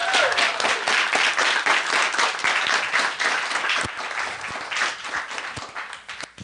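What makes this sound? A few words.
applause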